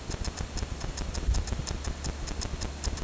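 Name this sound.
clicking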